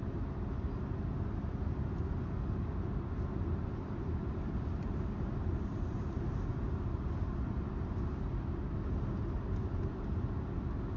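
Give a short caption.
A car driving on the road: a steady low rumble of engine and tyres.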